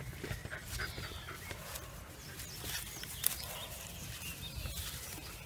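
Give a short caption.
Cavalier King Charles Spaniel puppies at play, faintly panting, with scattered light clicks and knocks.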